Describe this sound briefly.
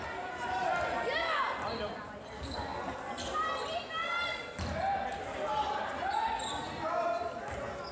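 Basketball bouncing on a gym floor during play, amid a crowd's overlapping voices and shouts in a large, echoing gymnasium.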